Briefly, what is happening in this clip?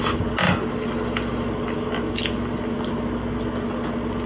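Close-up chewing and biting of a soft bread-roll sandwich.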